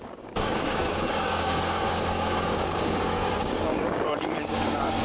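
Hero Passion single-cylinder motorcycle running at a steady cruising speed, with heavy wind rush on the microphone. The sound jumps sharply louder about half a second in.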